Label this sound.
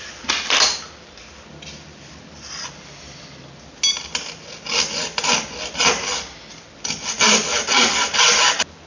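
hand saw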